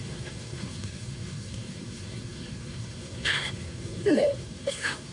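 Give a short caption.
Steady hiss of heavy rain.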